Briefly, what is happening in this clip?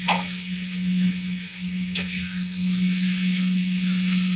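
Chopped onions sizzling in a shallow steel pan as they fry towards browning, stirred with a flat metal spatula that scrapes and clinks against the pan.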